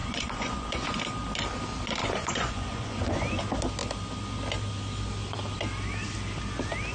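About a dozen sharp, irregularly spaced clicks of a putter tapping and striking golf balls.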